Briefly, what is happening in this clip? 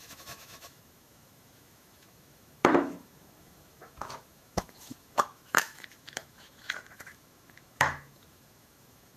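Hands handling small objects on a wooden table.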